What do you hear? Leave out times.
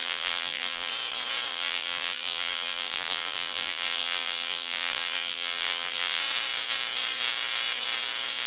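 Spark-gap Tesla coil firing: electric discharges from its toroid crackling and buzzing in a steady, harsh rasp.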